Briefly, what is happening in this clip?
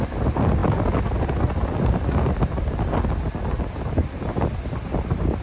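Wind buffeting the microphone on a moving bicycle, gusting unevenly as a deep rumble.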